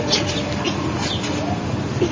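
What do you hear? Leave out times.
Small wood fire crackling in a cement stove under a pot, with scattered sharp pops and clicks, and a few short animal calls in the background.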